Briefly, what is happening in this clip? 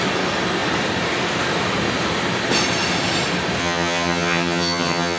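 Freight train of tank cars rolling past, steel wheels clattering steadily over the rail joints.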